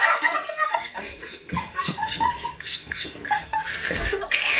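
Several people laughing hard together in short, broken bursts, with a breathy burst of laughter near the end.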